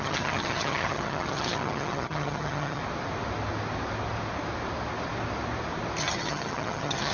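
Light clicking and rattling of a fishing rod and spinning reel being handled, turning into dense clicking near the end as a fish is hooked. A steady low hum runs under it from about the middle.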